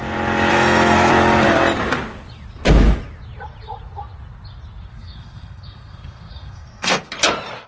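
A car engine runs as the car pulls up, then fades out. About a second later a car door slams shut. Near the end there are two sharp clicks of a doorknob and latch as a door is opened.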